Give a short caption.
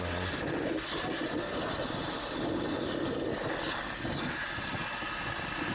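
A vehicle engine running under a steady, loud rushing noise, heard through an outdoor phone video.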